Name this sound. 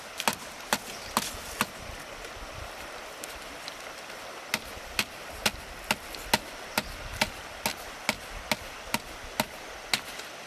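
chopping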